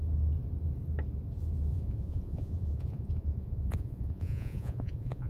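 Steady low rumble of a vehicle running, heard from inside the cabin, with a few light clicks.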